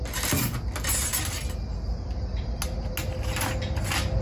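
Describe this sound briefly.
A muzzle-loading rifle musket being loaded: scattered metallic clicks and clinks of the steel ramrod and lock.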